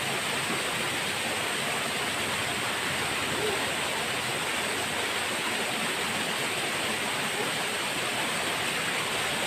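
Small waterfall pouring down a rock face into a shallow pool: a steady, even rush of falling water.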